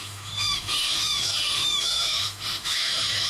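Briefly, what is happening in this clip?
Zebra finches calling and chattering: short bursts of repeated nasal calls.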